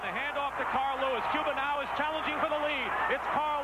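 A man's voice giving fast, running commentary on a sprint relay race as it is run.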